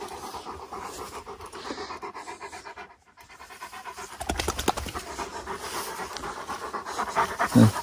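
Turkish shepherd dog panting in a quick, steady rhythm, growing louder about halfway through, with a brief low-pitched sound about seven and a half seconds in.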